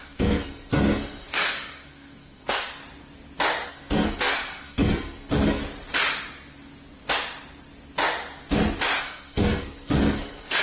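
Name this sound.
banging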